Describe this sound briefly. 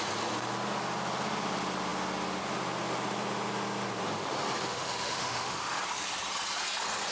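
A 1976 Pontiac Grand Prix's V8 idling steadily just after being started, heard from inside the cabin.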